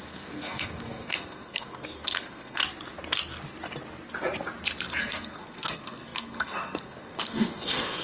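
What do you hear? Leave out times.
Close-miked eating sounds: a man chewing chicken curry and naan with his mouth open, giving many sharp, irregular wet clicks and lip smacks, with fingers picking at a chicken leg in the curry.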